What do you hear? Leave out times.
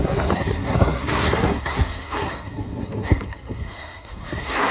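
Large radio-controlled monster truck driving.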